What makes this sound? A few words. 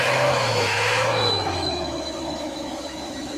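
diesel engine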